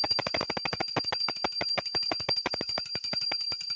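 Small brass puja hand bell (ghanti) rung by hand in rapid, even strokes, about ten a second, with a steady high ring sustained beneath the clapper strikes.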